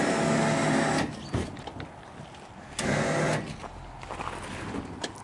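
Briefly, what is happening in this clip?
An electric motor humming at a steady pitch, running in stretches that stop and start abruptly: the drive that lowers the motorcycle ramp.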